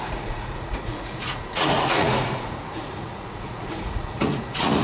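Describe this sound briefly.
Cordless power driver with a long screwdriver bit driving a screw into the truck's sheet metal in short trigger bursts.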